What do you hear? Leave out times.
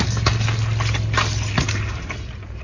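Car tyres rolling slowly over objects and crushing them, with four bursts of crunching and cracking over the steady low sound of the engine running.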